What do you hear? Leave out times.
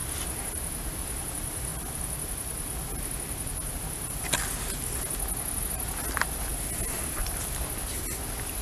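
Insects chirping in a steady high trill.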